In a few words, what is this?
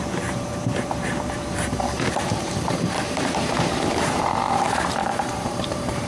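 puppy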